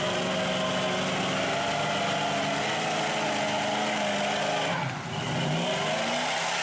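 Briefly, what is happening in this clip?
Engine of a lifted Ford Expedition on tractor tires running hard under load in deep mud.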